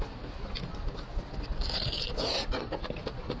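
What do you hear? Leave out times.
Close-up eating sounds: a metal spoon scraping and clicking against beef bones as the marrow is dug out, with chewing in between. The clicks and scrapes come at irregular intervals.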